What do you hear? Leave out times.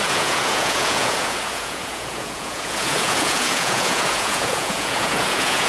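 Ocean waves rolling in and breaking, in three slow surges that swell and fade.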